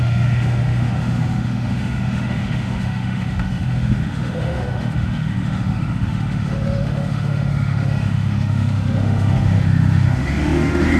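A small engine runs steadily with a low hum, and its note changes about ten seconds in.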